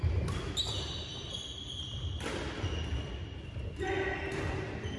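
Badminton rally in a large sports hall: several sharp racket strikes on the shuttlecock a second or two apart, with high shoe squeaks on the wooden court floor, all echoing in the hall.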